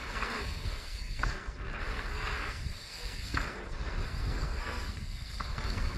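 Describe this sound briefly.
Mountain bike ridden down a dirt flow trail, heard from a helmet or chest-mounted action camera. Wind buffets the microphone over a steady rumble of tyres and bike, with short knocks and rattles throughout.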